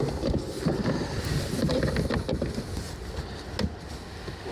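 Hard plastic boot trim panels in a Kia Sportage being moved and set in place by hand: a string of light knocks and clicks, the sharpest just under four seconds in.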